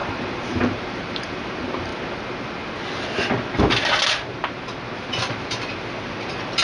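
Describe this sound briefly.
Kitchen clatter of cookware being handled.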